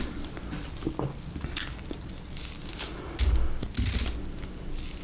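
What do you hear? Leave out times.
Hands tearing soft flatbread and pulling grilled chicken apart in a foil takeaway tray.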